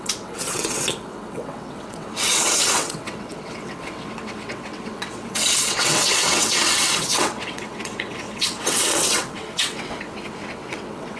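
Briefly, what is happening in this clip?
Close-miked eating of fried food.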